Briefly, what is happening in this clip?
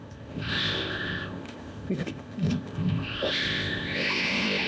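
Ford E350 step van's engine revving in three surges, heard from inside the cab, each rev joined by a hiss of the tyres. The van barely moves: its wheels are fighting for traction on ice and mud.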